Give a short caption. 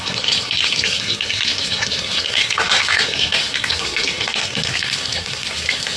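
Whole shallots, garlic cloves and star anise starting to fry in fresh oil in a nonstick frying pan.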